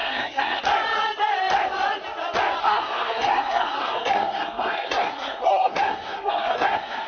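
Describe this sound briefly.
A crowd of men chanting a noha in unison with matam.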